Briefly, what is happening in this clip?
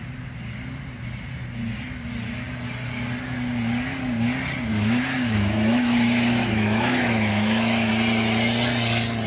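Four-wheel-drive vehicle engines revving hard in soft sand, the pitch rising and falling again and again.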